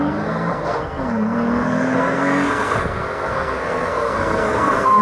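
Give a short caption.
Nissan R32 Skyline sedan's engine revving up again and again as the car is slid through tight turns.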